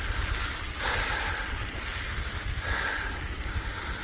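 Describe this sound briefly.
Wind rumbling over the camera microphone of a mountain bike riding down a dirt singletrack, with the tyres rolling and crunching over the dirt.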